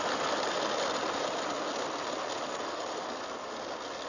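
A solar rover's brushless motors and 3D-printed gearboxes driving it through clover: a steady mechanical grinding noise that starts abruptly and eases off slightly.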